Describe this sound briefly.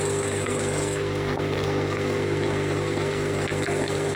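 Kittens and hedgehogs eating from a shared dish: soft, irregular chewing and smacking clicks.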